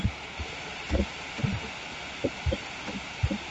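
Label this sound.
computer mouse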